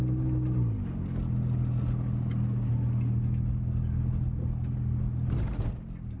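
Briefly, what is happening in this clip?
2019 Toyota Highlander's engine and tyres heard from inside the cabin on a gravel dirt road.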